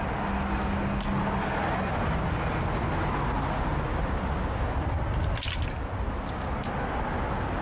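Urban street traffic noise: a steady rumble of passing and idling road vehicles, with a few sharp clicks.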